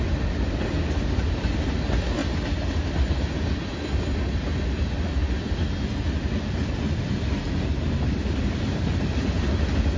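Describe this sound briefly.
Freight train of covered hoppers and tank cars rolling past close by: a steady low rumble of steel wheels on rail.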